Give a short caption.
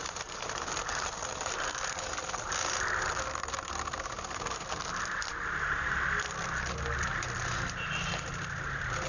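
Homemade battery-powered grass cutter, a small motor on a PVC pipe, running with a steady whir and an uneven rattling and crackling as it works through weeds.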